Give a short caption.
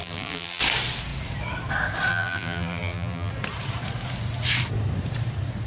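Outdoor farm ambience.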